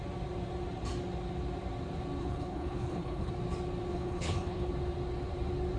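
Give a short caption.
S-Bahn commuter train running: a steady low rumble with a droning motor hum, broken by a few brief high hisses.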